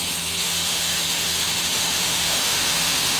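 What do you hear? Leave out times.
Mazak Quick Turn Nexus 250-II MSY CNC lathe's main spindle spinning at about 1600 RPM, a steady mechanical hum with a hiss over it.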